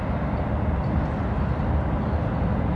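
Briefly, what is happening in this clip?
Steady low rumble of distant heavy vehicles crossing the river bridges.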